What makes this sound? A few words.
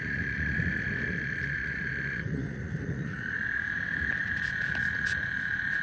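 frog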